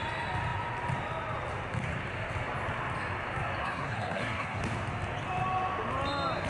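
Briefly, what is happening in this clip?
Busy, echoing indoor volleyball tournament hall: many voices talking and calling out at once, sneakers squeaking on the court, and scattered thuds of balls being struck.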